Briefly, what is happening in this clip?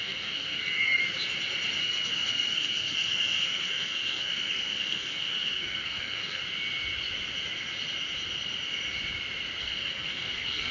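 Forest ambience of a steady, high-pitched insect chorus that holds one even drone throughout.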